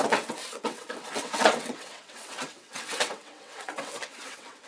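Cardboard box being pulled up and handled: rustling and scraping of cardboard flaps in several short bursts.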